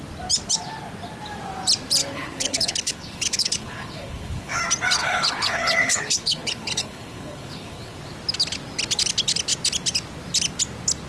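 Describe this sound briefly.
Male brown-throated sunbird (kolibri ninja) in green plumage giving sharp, high-pitched chirps and short rapid trills in scattered bursts.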